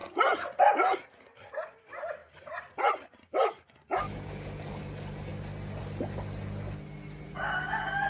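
A Labrador barking repeatedly in short, separate barks. About four seconds in, this gives way to the steady electrical hum of an aquarium pump.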